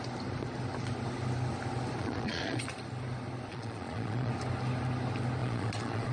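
Chopped onion, garlic and pork pieces frying in oil in a granite-coated wok, stirred with a plastic slotted spatula that taps and scrapes the pan, with a louder scrape about two and a half seconds in. A steady low hum runs underneath.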